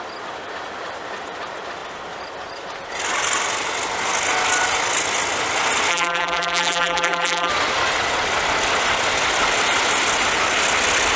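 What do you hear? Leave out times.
Alco diesel locomotives passing close by, their engines running with the rumble and clatter of wheels on rail.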